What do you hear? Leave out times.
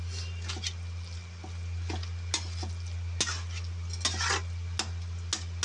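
A spatula scraping and knocking against a pan in irregular strokes as crumbled paneer is stirred into the frying masala, over a sizzle of frying. A steady low hum runs underneath.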